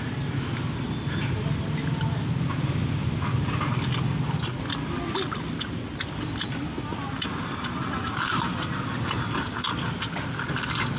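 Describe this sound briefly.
Mouth sounds of someone eating crispy batter-fried big chili peppers: chewing.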